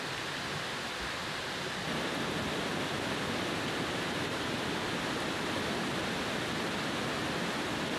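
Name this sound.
water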